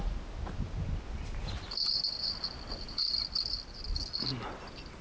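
Spinning fishing reel's drag buzzing as a hooked fish pulls line off it. The buzz starts about two seconds in, pulses a little louder a few times and stops abruptly after about two and a half seconds.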